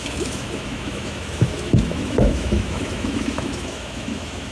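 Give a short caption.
Kitchen tap running steadily into a sink, with a few sharp knocks and clatters of things handled in the sink.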